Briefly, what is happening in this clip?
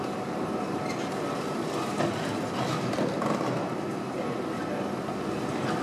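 Long-reach demolition excavator working on a concrete multistorey car park: steady engine and hydraulic noise with scattered cracks and thuds as concrete is broken away and falls.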